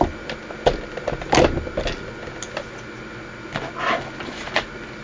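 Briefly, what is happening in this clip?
Irregular light taps, clicks and short rustles from a sheet of loose-leaf paper being handled and shifted on a desk.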